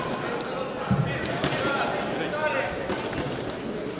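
Voices of people talking in a large sports hall, with a single dull thud about a second in.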